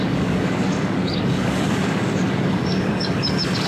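Lakeshore ambience: a steady low rumble with a constant hum, with small birds chirping over it and a quick run of short high chirps near the end.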